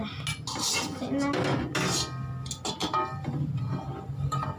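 A metal spoon clinking and scraping in a metal wok as leaves are scooped into a bowl. There are several sharp clinks, the loudest about one and two seconds in.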